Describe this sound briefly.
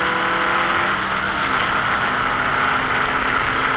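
A BMW 528e's 2.7-litre straight-six engine is heard from inside the bare race-car cabin under loud wind and road noise.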